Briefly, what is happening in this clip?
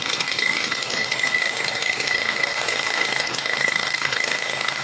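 Zenoah G62 single-cylinder two-stroke gasoline engine running at a steady speed, turning a Biela four-blade 20x10 propeller, with a steady high tone over the engine note.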